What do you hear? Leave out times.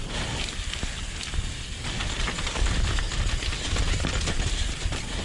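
Downhill mountain bike descending a rough, rocky trail at speed: wind buffeting the camera microphone as a heavy rumble, over a dense, continuous rattle and clatter of the bike and its tyres hitting rocks and roots.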